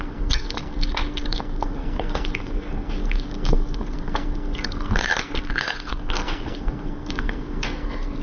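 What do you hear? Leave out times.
A person biting and chewing cooked crab up close, the shell crunching and cracking in many irregular crisp clicks, over a faint steady hum.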